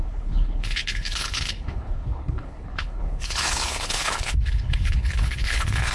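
Clear plastic transfer tape being peeled off a wet vinyl decal on a boat hull, in two stretches of about a second each: one about half a second in, the other near the middle.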